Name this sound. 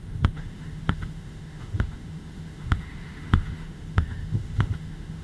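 clicking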